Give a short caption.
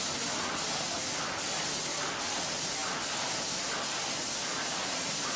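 Steady hiss and hum of running wire-processing machinery, with faint, irregular ticks.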